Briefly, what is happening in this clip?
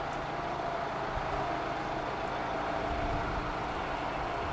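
Street ambience with a steady hum of vehicle engines idling and traffic, and people's voices now and then.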